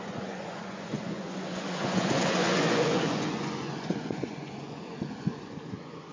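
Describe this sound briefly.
A small utility truck overtaking close by.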